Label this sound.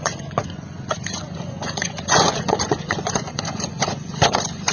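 fishing net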